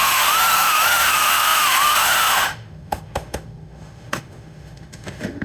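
Electric pepper grinder running as it grinds white peppercorns, a steady motor noise with a wavering whine that cuts off suddenly about two and a half seconds in. A few light clicks and taps follow.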